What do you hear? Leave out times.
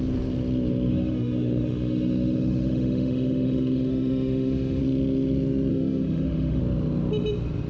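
Rusi Sigma 250 motorcycle engine running at a steady cruising speed, heard from the rider's seat with wind rumble on the microphone.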